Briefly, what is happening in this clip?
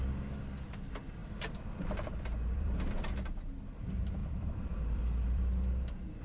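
Iveco truck's diesel engine running, heard inside the cab while driving.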